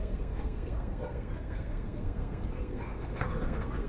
Minquan W. Rd. Station, Taipei City - waiting for the train
Minquan West Road Station, On the platform waiting for the train, Sony PCM D50 + Soundman OKM II